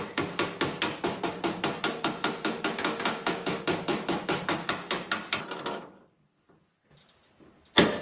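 Body hammer striking sheet-steel floor pan in a fast, even run of about six or seven blows a second, the metal ringing under them, as the panel edge is hammer-formed around the cowl. The blows stop about five and a half seconds in, and a single louder metal clank follows near the end.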